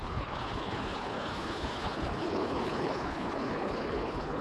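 Sea surf washing and breaking against shore rocks, with wind buffeting the microphone.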